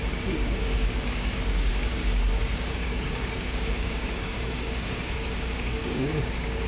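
Steady low mechanical hum with a faint held tone, with a stronger low rumble about one and a half seconds in.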